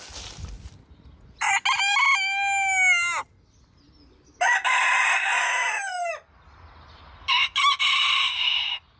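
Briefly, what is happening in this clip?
Roosters of various chicken breeds crowing one after another.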